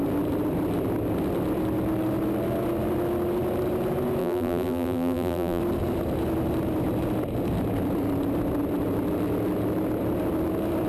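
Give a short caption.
Onboard sound of a PASS Modified race car's V8 engine at racing speed, very loud.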